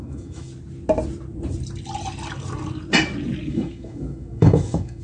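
Frothy blended chocolate milk pouring from a blender jar into a mug, with a few knocks of the jar, the sharpest near the end.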